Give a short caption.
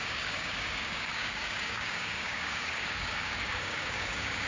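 Steady rain-like splashing of a pond fountain's falling spray, an even hiss that holds level throughout.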